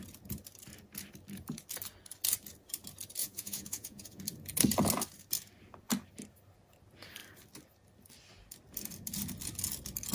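Clear plastic nail swatch sticks clicking against each other and against a metal split ring as they are handled on the ring: scattered light clicks and taps, with a few sharper knocks.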